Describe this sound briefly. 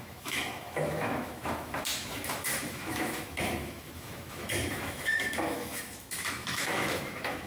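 Plastic diffuser cover being pushed into an aluminium LED strip profile: a string of irregular clicks and scrapes of plastic against the metal channel.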